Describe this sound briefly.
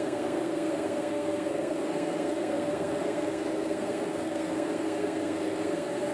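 Peanut drum washing machine running: a steady motor hum with the hiss of water spraying from its nozzles onto peanuts in the rotating perforated drum.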